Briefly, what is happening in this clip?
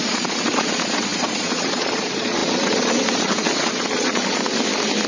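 Steady rain falling, a dense even hiss of drops.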